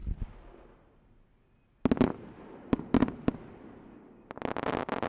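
Fireworks display going off: a low boom just after the start, sharp bangs around one and a half and two and a half seconds in, then a rapid string of crackling reports near the end.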